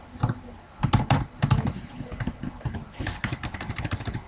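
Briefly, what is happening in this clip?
Typing on a computer keyboard: irregular runs of quick keystroke clicks with short pauses between them.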